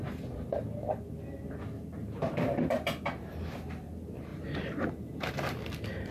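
Light knocks and clatter of things being handled in a kitchen, a few single knocks early on and a louder cluster about two and a half seconds in, over a low steady hum.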